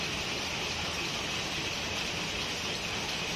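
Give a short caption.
Steady, dense mechanical clatter of screw-making machinery running, an even din with no pauses.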